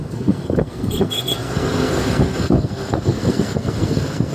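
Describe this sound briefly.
Road traffic, with vehicle engines and tyre noise, and wind buffeting the microphone while moving along a city road.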